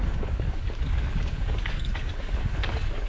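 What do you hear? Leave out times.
Wind rumbling on the microphone of a camera on a moving bicycle, mixed with the crunch and rattle of bicycle tyres rolling over a dirt trail.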